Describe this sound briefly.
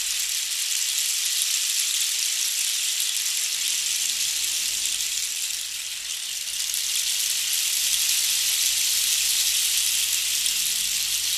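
Long cactus rain stick held on end after being turned over, its filling trickling down inside in a steady, rain-like hiss.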